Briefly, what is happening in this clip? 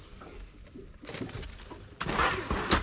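Handling noise: a run of irregular knocks, clicks and thumps as gear and the camera are moved about, over a low rumble.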